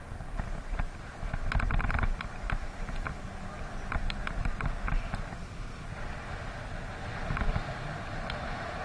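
Wind and road noise from a bicycle in motion, broken by irregular sharp clicks and rattles, most densely about one and a half seconds in, with a few single clicks near the end.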